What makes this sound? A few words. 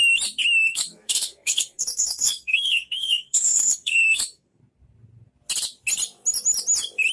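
thrush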